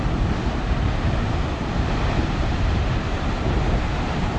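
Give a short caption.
Rough Indian Ocean surf breaking on a rocky shore, a steady rush of waves with wind on the microphone.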